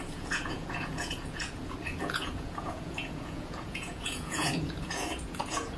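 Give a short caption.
A person eating sauce-coated food with chopsticks.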